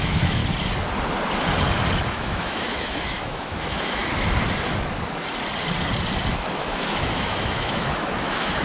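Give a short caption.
Small waves lapping in shallow coastal sea water.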